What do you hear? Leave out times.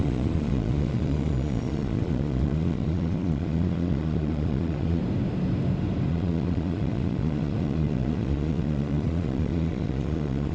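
Cabin noise of a Boeing 737-800 on final approach, heard from a window seat beside the CFM56-7B26 engine: a steady low rumble of engine and airflow, with a faint high whine that rises and falls in pitch a few times.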